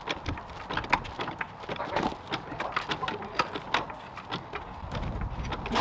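Trolley jack being pumped to lift a car: an irregular string of small metallic clicks and clanks from the handle and lifting arm. A short, louder rush of noise comes near the end.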